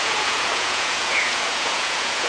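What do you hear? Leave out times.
Steady hiss of outdoor street ambience.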